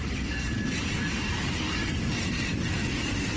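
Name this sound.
passenger train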